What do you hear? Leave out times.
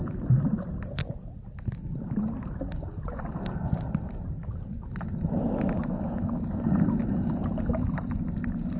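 Muffled underwater water noise picked up by a submerged camera.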